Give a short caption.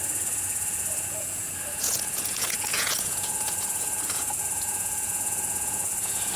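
Crickets chirring in a steady, high continuous drone.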